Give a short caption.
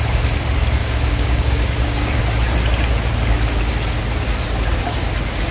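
Riverside ambience: a steady high-pitched insect buzz.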